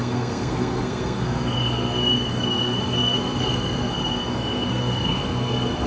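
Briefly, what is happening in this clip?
Double-deck Sydney Trains electric train pulling in and stopping at the platform, running with a steady low hum.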